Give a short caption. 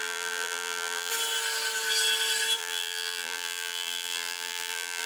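Hitachi combination jointer-planer running as a wooden board is fed across its cutterhead: a steady motor tone under a dense rushing cutting noise.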